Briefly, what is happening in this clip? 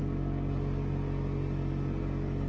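Side-by-side UTV engine and drivetrain running steadily at cruising speed on pavement, a steady drone of several low tones heard from inside the cab.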